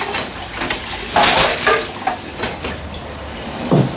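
Water running from a kitchen tap into a metal pot, with the pot clattering against the sink several times.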